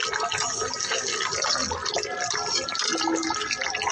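Thick chicken curry bubbling in an aluminium kadai, simmering in the juices the meat has released with no water added, with many small irregular wet pops.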